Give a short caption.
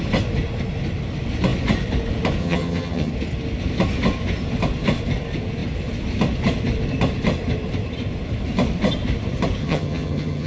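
Alsthom 4305 diesel-electric locomotive passing.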